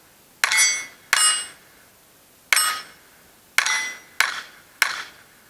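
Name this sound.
pistol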